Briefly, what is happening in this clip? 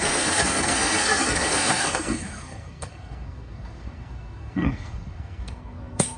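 Starter cranking the Jeep Comanche's six-cylinder engine with its spark plugs removed for a compression test on cylinder 3.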